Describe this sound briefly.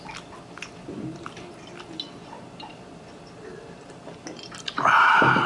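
Close-miked chewing of garlic cheese bread: a steady run of small wet mouth clicks and smacks.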